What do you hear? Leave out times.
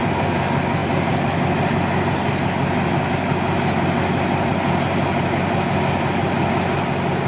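Alsthom AD24C diesel-electric locomotive idling at a standstill, its engine giving a steady, even low hum.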